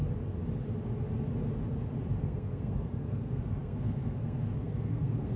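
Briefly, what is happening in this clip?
Steady low rumble of road and engine noise from a car cruising, heard from inside its cabin.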